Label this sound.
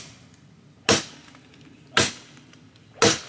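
sword chopping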